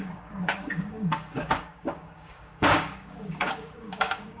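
Plastic back cover of a Samsung CRT television being fitted onto the set by hand: a run of plastic clicks and knocks, with one loud knock about three seconds in.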